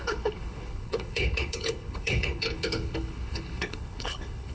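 Hand wrench clicking and clinking on the CV axle flange bolts of a Toyota 7.5-inch IFS front differential. The metal clicks come irregularly, thickest and loudest in the middle, with two sharper clinks.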